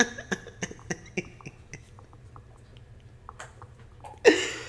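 A woman laughing: quick breathy pulses of laughter that trail off, then one louder breathy burst near the end.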